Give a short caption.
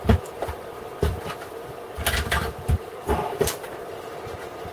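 BlueBrixx plastic building bricks being handled and pressed together: irregular faint clicks, taps and rattles.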